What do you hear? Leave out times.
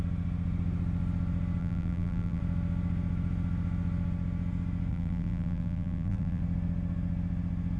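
1995 Nissan Skyline GT-R R33 V-Spec's RB26DETT twin-turbo straight-six idling steadily through its aftermarket exhaust, with no revving.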